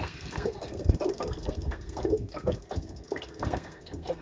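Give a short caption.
Fishing reel being wound in with a small fish hooked on light line, giving a faint, rapid, irregular clicking from the reel's gears.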